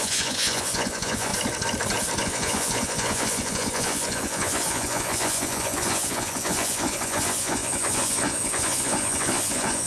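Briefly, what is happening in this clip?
Steam hissing steadily through an opened steam valve and line.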